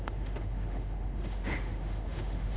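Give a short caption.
A spade being driven into garden soil and lifting out earth, heard as a few faint scrapes and crunches at irregular intervals over a low steady rumble.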